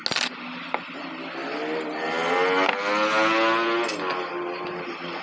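A passing motor vehicle's engine, rising in pitch and loudness and then falling away as it goes by. A sharp click is heard about half a second in.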